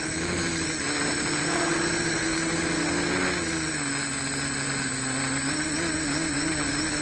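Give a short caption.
Home-built quadcopter's electric motors and propellers whining in flight, heard from its onboard camera. The pitch rises and falls again and again with the throttle.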